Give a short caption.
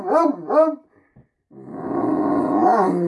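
Great Dane "talking": a run of drawn-out, warbling yowl-howls whose pitch bends up and down, in about five bouts with short silences between.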